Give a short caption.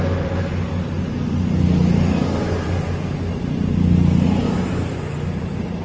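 Cross Country Class 221 Super Voyager diesel-electric train accelerating away, its underfloor Cummins diesel engines running hard under load. The sound swells and fades as each car passes, with a high whine that rises slowly in pitch as the train gathers speed.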